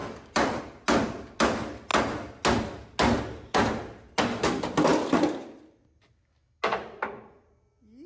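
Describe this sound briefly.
Cordless angle grinder cutting through a seized steel mud-flap bracket bolt, a steady high-pitched grind.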